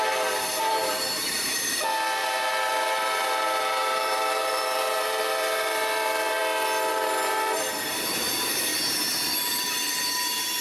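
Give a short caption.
Freight locomotive horn blowing for a grade crossing.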